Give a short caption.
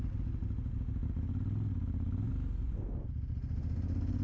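Ducati motorcycle engine running on the move under heavy wind rumble on the microphone.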